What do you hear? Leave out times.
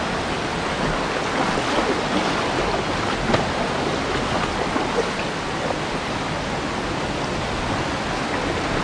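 Mountain stream water rushing over rocks, a steady, even rush throughout.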